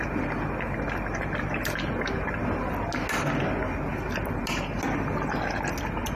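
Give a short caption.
A metal spoon turning potato stew in an aluminium pot, with a few sharp clinks of the spoon against the pot, over a steady hiss.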